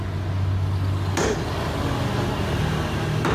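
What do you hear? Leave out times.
A heavy butcher's knife chopping pork on a wooden chopping block.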